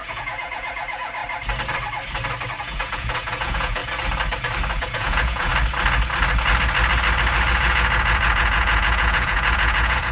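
A car engine running, with a pulsing low rumble, growing louder about four and a half seconds in and then holding steady.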